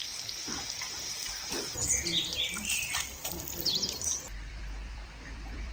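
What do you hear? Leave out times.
Breaded vegetable-and-meat balls deep-frying in a pot of oil: a steady sizzling hiss.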